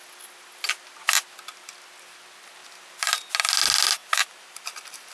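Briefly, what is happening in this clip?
Hand tools and metal engine parts clicking and clinking as an old small engine is taken apart by hand.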